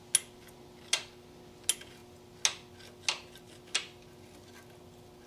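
A thin steel probing tool clicking against metal inside a shift-rail detent bore of a tractor transmission case while the detent springs are fished out. Six light, sharp clicks come a little under a second apart and stop about two-thirds of the way through.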